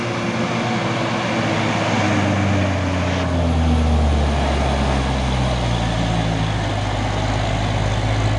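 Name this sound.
truck engine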